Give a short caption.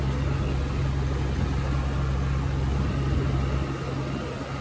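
Farm tractor's diesel engine running steadily under way, heard from the driver's seat with road and wind noise.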